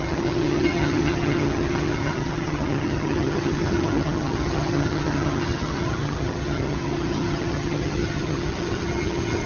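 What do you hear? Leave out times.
Steady mechanical hum of a vehicle over city street noise.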